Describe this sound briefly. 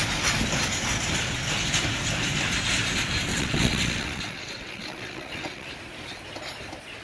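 Freight boxcars and a passenger coach of a steam-hauled train rolling past, wheels clicking steadily over the rail joints.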